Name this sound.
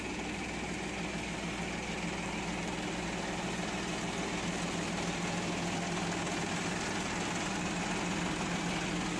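tractor engine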